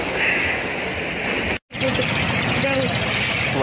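Steady background noise with faint voices, broken by a brief total dropout about two seconds in.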